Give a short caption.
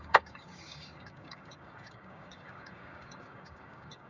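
Car cabin noise while driving on a wet road.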